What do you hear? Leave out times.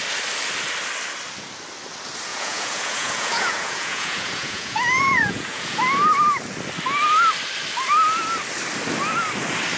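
Small waves breaking and washing up on a sand beach, with wind on the microphone.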